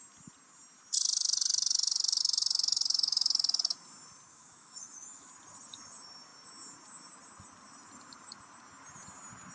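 A cicada giving one loud, high, rapidly pulsing buzz for about three seconds, beginning about a second in and cutting off abruptly.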